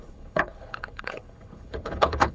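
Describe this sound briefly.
Truck engine and road noise heard inside the cab, dying away as the truck slows and the engine drops back to idle.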